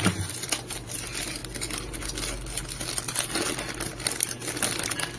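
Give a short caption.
Plastic packaging bags crinkling and rustling in the hands as they are handled and opened, with cardboard box parts being shifted.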